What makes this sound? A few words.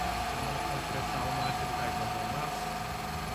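car engine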